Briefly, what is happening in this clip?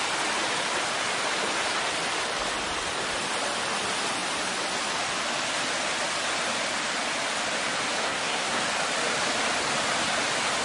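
Steady rush of water falling and flowing over rocks at a waterfall.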